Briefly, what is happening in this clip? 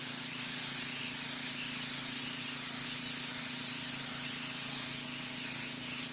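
Pressure washer spraying: a loud steady hiss of the water jet over the steady hum of the machine's motor.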